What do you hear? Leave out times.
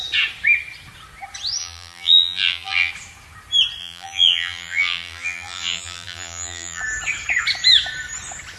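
A chorus of many small songbirds chirping, with quick, falling chirps overlapping one another throughout.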